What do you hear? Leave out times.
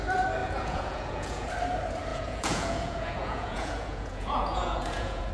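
Badminton rally.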